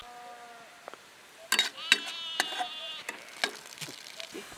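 Goats bleating: a short call at the start and a longer, wavering call about one and a half seconds in, with a few sharp clicks between them.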